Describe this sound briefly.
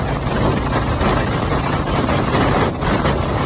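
Heavy wind buffeting on the microphone at highway speed in the open air, over a steady low engine drone.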